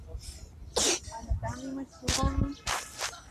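Voices talking at a distance, with two short, sharp, noisy bursts close to the microphone, about a half and two seconds in.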